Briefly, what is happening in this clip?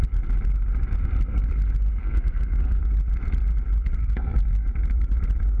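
Orange Gyro 29er mountain bike rolling fast over a dirt forest trail: a steady deep wind rumble on the microphone over the noise of the tyres on the ground, with constant small knocks and rattles from the bike on the rough surface.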